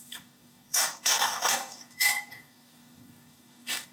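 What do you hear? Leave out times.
Motorcycle front-fork parts, metal tubes and fittings, being handled and set down.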